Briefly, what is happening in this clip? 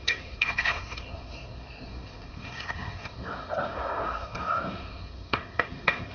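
Chickens clucking, mixed with a run of short, sharp knocks and clicks.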